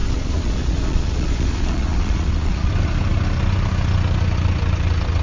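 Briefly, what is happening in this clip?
Tractor engine running steadily, powering an NVT basket-model threshing machine, with the thresher's drum and crop being fed through it adding a continuous rushing noise over the engine's low drone.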